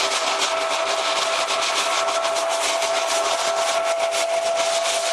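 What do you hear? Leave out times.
Hazelnut thresher (patoz) running steadily with a constant whine, over a dense rattle of hazelnuts and husks passing through it.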